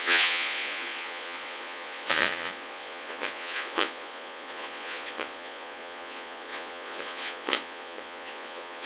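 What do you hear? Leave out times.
Raw chicken and potatoes going into hot oil and spice paste in a nonstick karahi.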